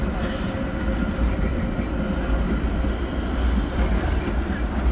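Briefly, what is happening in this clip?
Articulated low-floor city tram passing close by on its rails.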